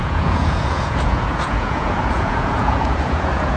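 Wind on a phone's microphone: a low, uneven rumble, with a few faint ticks from the phone being handled.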